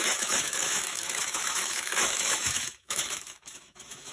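Strip of plastic bags of diamond painting drills crinkling as it is handled and unfolded, a dense crackle that drops off about three seconds in.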